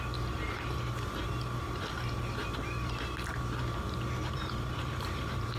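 A person chewing a mouthful of tuna sandwich with faint, scattered wet mouth clicks, over a steady low electrical hum.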